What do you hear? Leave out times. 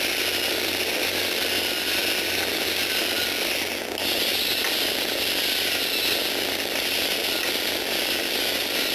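Two Tamiya Universal gearbox motors whirring as they drive the Lego Technic gears and leg linkages of an eight-legged walking robot, the plastic gearing clattering steadily, with a few sharp clicks.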